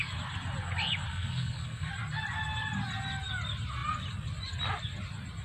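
A rooster crowing once in the distance, a held call of about a second and a half starting about one and a half seconds in, with a couple of short bird chirps before it and a steady low rumble underneath.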